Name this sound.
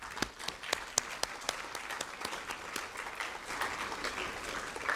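applause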